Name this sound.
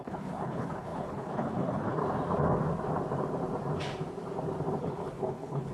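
thunder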